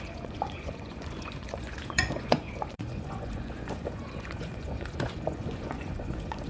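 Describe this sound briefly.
A metal ladle stirring a large steel pot of braised beef stew that is bubbling at a boil.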